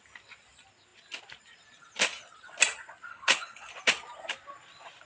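A run of about five short, sharp swishes about half a second apart, starting about two seconds in: leafy plants and grass being brushed and rustled as a man moves into them and reaches down among them.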